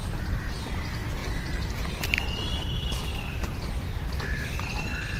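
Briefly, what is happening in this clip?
Outdoor ambience of birds calling over a steady low rumble.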